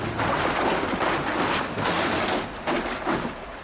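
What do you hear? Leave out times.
Rain and wind storm noise, a steady hiss that rises and falls in surges.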